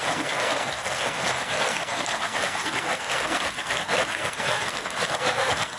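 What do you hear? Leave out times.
Steady rain falling on water and grass, an even patter.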